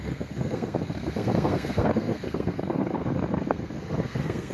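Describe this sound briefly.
Rough sea rushing along an oil tanker's hull and breaking over its side, mixed with strong wind buffeting the microphone. The noise is loud and dense, swelling and easing as the waves come.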